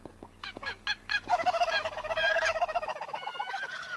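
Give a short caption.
Turkey calling: a quick series of short, sharp, falling yelps.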